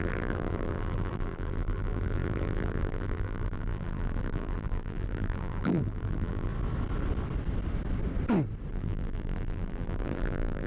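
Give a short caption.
Motor scooter riding at speed.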